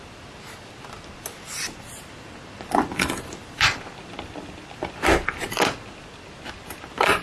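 Small magnetic balls clicking as they snap together and are pressed into shape between two plastic cards: faint ticks at first, then a run of sharp, irregular clicks in the second half.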